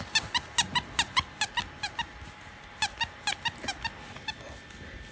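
A plush toy's squeaker squeezed over and over, giving short high squeaks about five a second. There is a brief pause, then another run that stops a second before the end.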